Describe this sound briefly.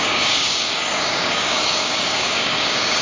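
Steady whine of a Kamov Ka-32 helicopter's turbine running with its coaxial rotors still stopped, at the early stage of engine start-up. A dense, even hiss carries a few steady tones and holds level without winding up.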